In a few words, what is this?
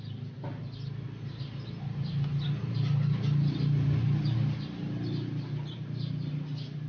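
rooster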